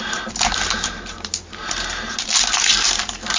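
Wrapper of an O-Pee-Chee hockey card pack crinkling in the hands as it is torn open, faint at first and louder crackling in the last second and a half.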